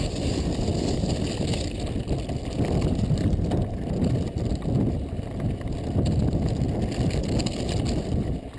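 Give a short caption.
Mountain bike riding over loose volcanic gravel and lava rock, heard from the bike-rider's action camera.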